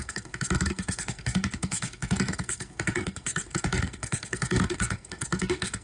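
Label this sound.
fingernail tapping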